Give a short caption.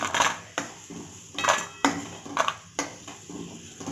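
A wooden spatula scrapes and knocks against a stainless-steel kadai as fried cashew pieces are scooped out of the hot ghee. The clatters come at an irregular pace, about a dozen in all.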